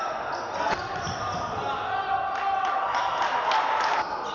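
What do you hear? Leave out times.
Live court sound of a basketball game in a large, echoing hall: the ball bouncing on the hardwood with sharp knocks, under players' calls and voices.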